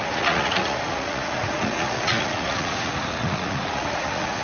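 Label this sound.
excavator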